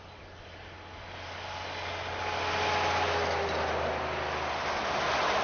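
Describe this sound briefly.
Semi trucks passing close by one after another on a highway, each a rising rush of diesel engine and tyre noise that swells and fades, with a steady low engine drone underneath.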